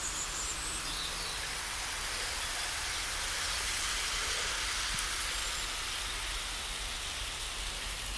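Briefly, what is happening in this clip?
Steady outdoor noise, a low rumble with an even hiss.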